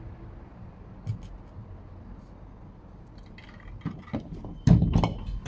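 Handling of a refrigerator compressor: a few light clicks and knocks from about three and a half seconds in, then a heavy thump and clatter near the end as the compressor is set down on a table.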